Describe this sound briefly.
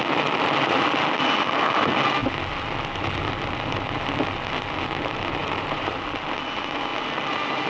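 Dense hissing, crackling noise texture in an abstract film soundtrack.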